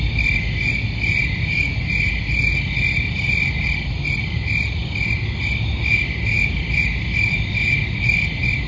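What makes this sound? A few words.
cricket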